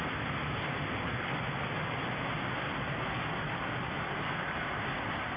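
Roller coaster train running on its track, a loud, steady rushing noise.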